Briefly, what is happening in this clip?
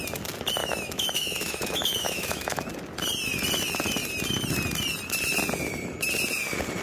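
Firework barrage firing whistling shots in quick succession.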